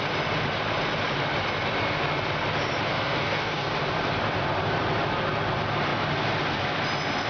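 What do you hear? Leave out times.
Wirtgen W2200 cold planer running under load, its diesel engine and cutting drum milling the road surface in a heavy cut: a loud, steady machine din.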